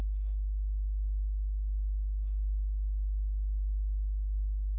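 Dayton Audio Ultimax 15-inch subwoofer playing a steady, loud, very low bass test tone, one unbroken note.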